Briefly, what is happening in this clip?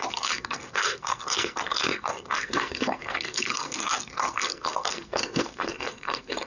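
Close-miked eating sounds.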